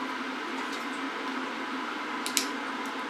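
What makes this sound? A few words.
room tone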